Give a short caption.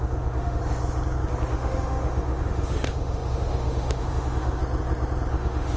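Snowmobile engine running steadily at idle close to the microphone, with no revving and a few short clicks.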